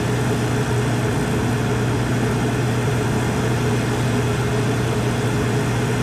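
Cummins QuietConnect 40 kW standby generator fitted with a Level 2 sound kit, running steadily at 100% load: an even engine hum with a strong low tone.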